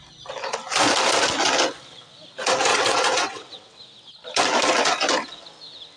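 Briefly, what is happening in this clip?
A crowd of day-old chicks peeping, a steady high-pitched chorus.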